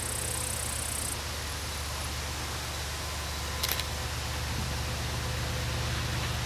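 Freight train locomotive running with a steady low drone, with two sharp clicks, one about three and a half seconds in and one about six and a half seconds in.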